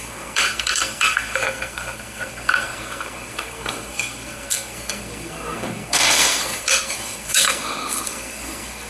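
Sharp metallic clicks and clatters of a steel hard-drive cage being handled and a screwdriver working at its screws, with a short scraping sound about six seconds in.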